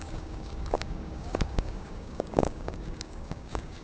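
Footsteps of a person walking while filming, with irregular clicks and knocks from handling the phone, over a steady low rumble on the microphone.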